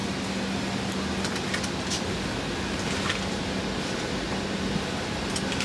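Steady rushing air-conditioning noise of an airliner cabin with a low steady hum, and a few faint clicks and rustles as a person slides from a wheelchair into a seat.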